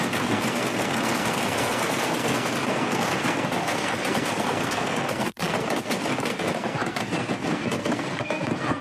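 Firecrackers packed inside a burning Ravan effigy going off in a dense, rapid crackle of pops, with crowd voices underneath. The sound breaks off for an instant about five and a half seconds in, then the crackling carries on.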